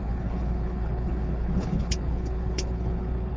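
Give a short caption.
Steady low drone of a truck's engine and tyres heard from inside the cab at motorway speed.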